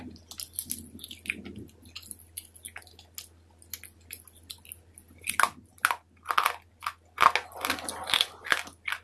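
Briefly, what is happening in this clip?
Close-miked chewing and biting of crisp food: a dense run of crunches and crackles.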